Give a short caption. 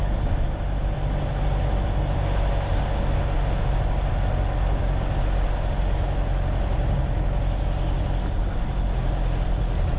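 A car being driven: steady engine and road rumble.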